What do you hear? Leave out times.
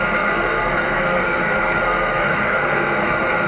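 Electric drying machine running steadily: an even rush of air with a constant motor hum and whine, unchanging throughout.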